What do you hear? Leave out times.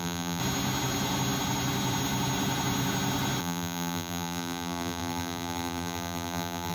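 Siemens Siwamat Perfecta SL washing machine in its spin, a whining motor with several steady tones over a rushing noise.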